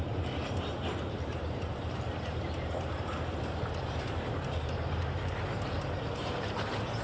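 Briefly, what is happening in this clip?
Diesel locomotive running with a steady low rumble that pulses slightly, with scattered clanks and knocks over it.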